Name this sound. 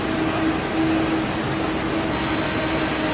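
machinery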